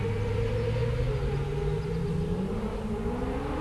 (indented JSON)
{
  "title": "Scarborough, UK - motorcycle road racing 2017 ... sidecars ...",
  "date": "2017-04-22 09:59:00",
  "description": "Sidecar practice ... Bob Smith Spring Cup ... Olivers Mount ... Scarborough ... open lavalier mics clipped to sandwich box ...",
  "latitude": "54.27",
  "longitude": "-0.41",
  "altitude": "147",
  "timezone": "Europe/London"
}